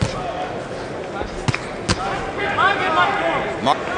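Sharp thuds of boxing-glove punches landing, four separate hits, two of them in quick succession near the middle, over arena crowd noise.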